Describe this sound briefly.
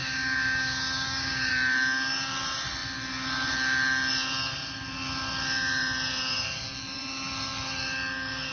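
Align T-Rex 600 nitro RC helicopter in flight.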